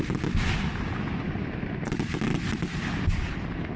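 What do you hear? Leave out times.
Daytime aerial fireworks going off in quick succession.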